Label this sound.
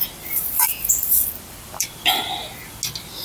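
hardware handling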